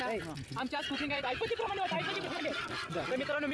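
Several men talking over one another in continuous, overlapping chatter.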